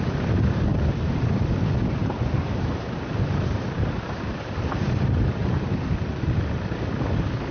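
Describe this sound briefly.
Wind buffeting the microphone of a camera on a moving vehicle, over the rumble of the vehicle driving along a rough, muddy road.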